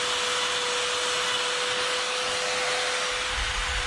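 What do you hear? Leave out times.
Electric die grinder spinning a flame-shaped burr, a steady high whine, carving lines into wood.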